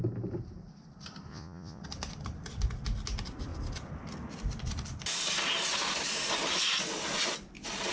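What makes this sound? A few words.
shop vacuum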